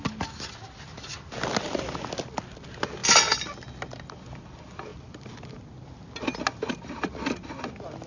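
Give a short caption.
Sheet-metal parts of a tin-can rocket stove clinking and scraping as they are handled.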